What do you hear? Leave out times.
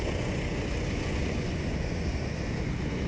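Go-kart engine running at racing speed, mixed with heavy wind rush on the onboard camera's microphone, as a steady, loud noise.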